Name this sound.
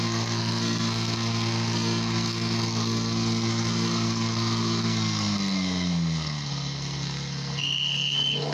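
fire pump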